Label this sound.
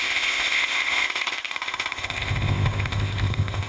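wind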